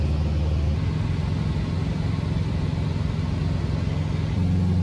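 Cessna light aircraft's piston engine and propeller droning steadily inside the cabin in cruise flight. The low hum shifts slightly in pitch about a second in and again near the end.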